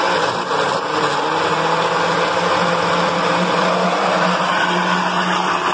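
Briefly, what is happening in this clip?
Electric countertop blender running at full speed, puréeing boiled tomatillos, cilantro and water into a green sauce: a steady motor hum over the churning liquid.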